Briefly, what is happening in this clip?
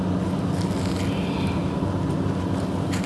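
Scattered crackles and clicks of hands handling bread rolls and their plastic packaging, over a steady low hum.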